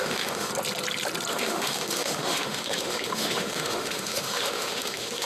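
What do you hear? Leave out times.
Pool waterfall spilling a sheet of water from a tiled ledge into the pool, a steady splashing.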